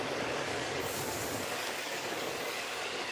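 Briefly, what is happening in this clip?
CSX double-stack container freight cars rolling past on curved track: a continuous rumble of steel wheels on rail, with high wheel squeal from the curve and clicking over the rail joints.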